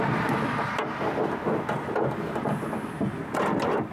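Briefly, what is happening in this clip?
The front door latch assembly of a 2005–2010 Honda Odyssey being worked back into the door's sheet-metal cavity: repeated clicks and knocks of metal parts against the door, over a continuous noise.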